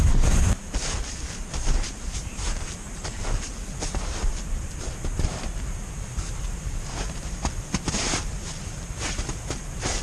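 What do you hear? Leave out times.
A hiker's footsteps on a forest trail, an irregular run of soft steps and small knocks.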